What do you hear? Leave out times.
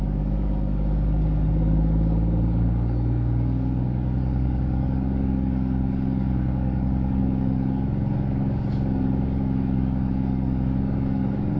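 Straight-piped Cummins ISX diesel of a Kenworth C500 truck running under way, its deep exhaust note stepping up and down in pitch several times as the truck drives.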